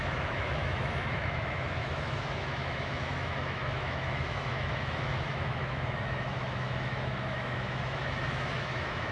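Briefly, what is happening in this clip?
Crawler bulldozer diesel engine running steadily while the dozer pushes soil, heard as an even low drone with a rough, noisy edge.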